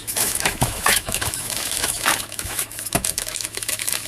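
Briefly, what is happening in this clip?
Clear plastic bag crinkling, with cardboard box packaging rustling and scraping, as a toy is worked out of its box by hand.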